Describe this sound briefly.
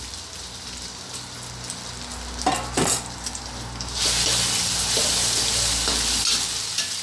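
Eggs, pork and sliced pork sausage sizzling in lard in a stainless steel wok while a spatula stirs them.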